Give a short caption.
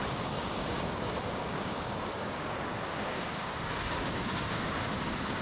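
Surf breaking on a sandy beach with wind on the microphone.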